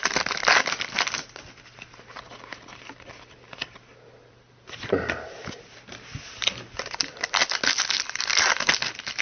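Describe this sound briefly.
Trading card pack wrappers being torn open and crinkled, in two spells of rustling with a quieter pause between them.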